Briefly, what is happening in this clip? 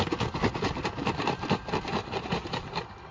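Live Asian paddle crabs (bakhaji) tipped out of a plastic bucket onto pavement: a dense, irregular clatter of shells knocking and scrabbling, with road traffic running past.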